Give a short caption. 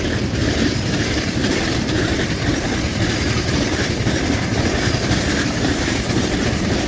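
Electric freight locomotive's horn.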